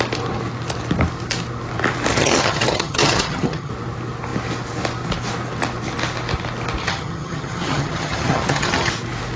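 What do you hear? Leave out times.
Cloth vacuum cleaner bag being shaken and squeezed out by hand over a plastic tub.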